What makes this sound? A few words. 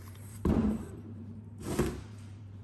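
cylinder head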